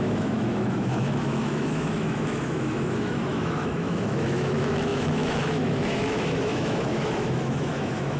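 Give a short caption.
A pack of BriSCA F1 stock cars racing, their V8 engines revving hard, the pitch rising and falling as they lap.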